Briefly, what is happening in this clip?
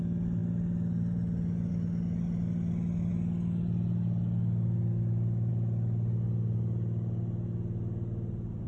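Floatplane's piston engine and propeller heard from inside the cabin, a loud steady drone at takeoff power.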